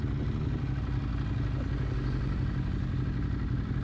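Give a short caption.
Vehicle travelling at a steady speed: a continuous low engine drone mixed with road noise.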